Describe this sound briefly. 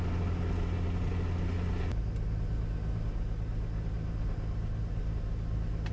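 Beechcraft A36 Bonanza's six-cylinder piston engine running steadily during a pre-takeoff run-up, with mixture and propeller full forward.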